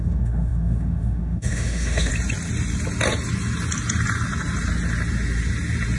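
A fizzy drink poured over ice cubes in a glass, the pour starting about one and a half seconds in and running on. Two sharp ice clinks come about halfway through.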